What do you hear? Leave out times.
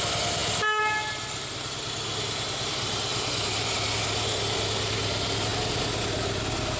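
Harley-Davidson Night Train FXSTB's 1584 cc V-twin idling steadily.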